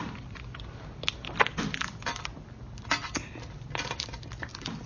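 Plastic candy wrapper crinkling in short, scattered bursts as a small wrapped candy is handled and unwrapped.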